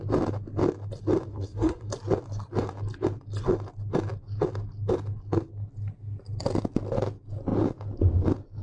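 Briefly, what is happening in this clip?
Close-up crunching and chewing of frozen ice sticks.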